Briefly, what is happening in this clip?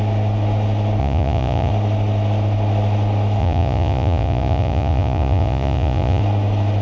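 Motorcycle engine running steadily at a constant speed, one unchanging engine note with a rushing noise over it.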